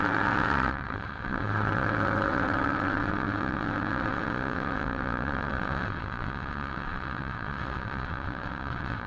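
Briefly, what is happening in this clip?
Vintage Bentley's 6½-litre Speed Six straight-six engine, heard from onboard, accelerating with rising pitch.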